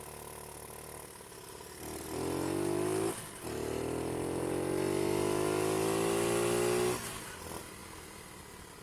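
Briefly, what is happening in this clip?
50cc Panterra dirt bike engine running while being ridden.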